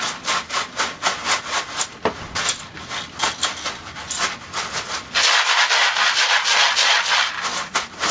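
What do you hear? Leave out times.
Airsoft BBs rattling: loud rapid clicking and steady rushing from BBs in a clear plastic bottle, the sound of a noisy BB bottle, alternating with quieter, muffled rattling from BBs in a cloth BB bag.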